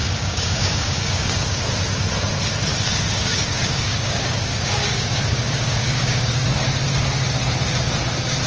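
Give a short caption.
Freight train cars, autoracks among them, rolling past close by: a steady rumble of steel wheels on the rails.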